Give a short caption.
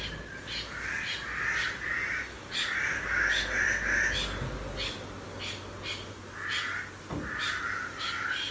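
Birds calling in runs of short repeated notes, with an evenly pulsing high hiss behind them.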